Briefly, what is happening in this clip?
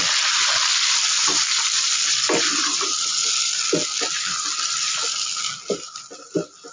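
Hot ghee sizzling as cold yogurt hits the fried mutton in the karahi.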